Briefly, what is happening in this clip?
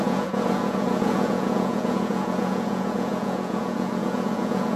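Snare drum played with a press roll (buzz roll): both sticks pressed into the head so each stroke buzzes into many bounces, merging into one smooth, continuous roll.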